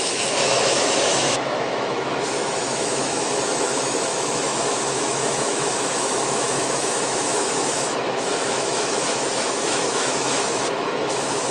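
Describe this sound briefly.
Airbrush spraying in front of a running hobby spray booth fan: a steady rushing hiss that swells briefly a few times.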